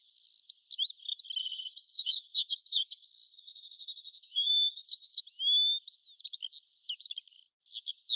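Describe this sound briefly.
Looped birdsong recording.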